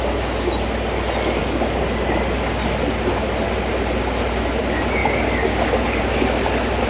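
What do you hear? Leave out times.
Steady outdoor background noise beside a canal, growing slowly louder, with faint scattered bird chirps.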